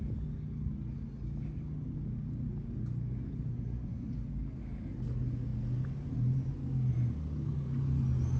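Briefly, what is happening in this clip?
Street traffic ambience.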